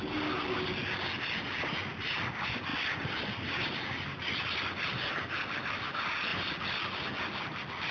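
Cloth duster wiping chalk off a chalkboard in repeated rubbing strokes.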